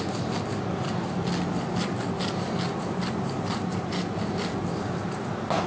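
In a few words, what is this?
spice grinder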